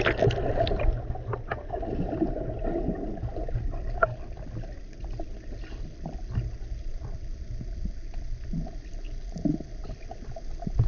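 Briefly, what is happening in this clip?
Water sloshing and gurgling over a steady low rumble, with scattered small clicks and knocks.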